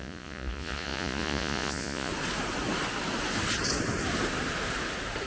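Small waves washing up onto a sandy beach. The hiss of surf swells about half a second in and fades near the end, with wind rumbling on the microphone underneath.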